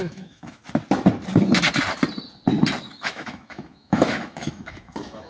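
Tennis rally: an uneven series of sharp pops from racket-on-ball hits and ball bounces on a clay court. The loudest pops come at the very start and a little under one and a half seconds in.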